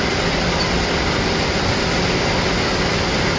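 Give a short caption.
Steady rain falling: an even, unchanging hiss.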